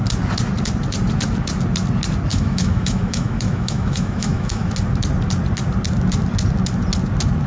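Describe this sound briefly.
Newton's cradle.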